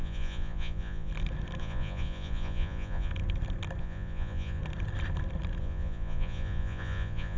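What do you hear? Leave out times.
Wind buffeting a pole-mounted camera's microphone, with the steady hiss and scrape of a board sliding and carving over snow.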